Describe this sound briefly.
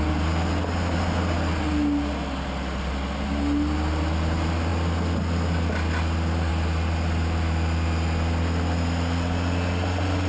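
Rock crawler's engine revving up and down in spurts over a steady low drone as the vehicle works its way up a steep granite ledge.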